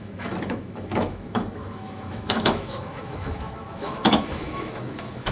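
A door being opened, then footsteps going down a flight of stairs: a few uneven knocks and thumps, the loudest about four seconds in.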